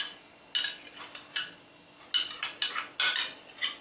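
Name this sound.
spoon and bowl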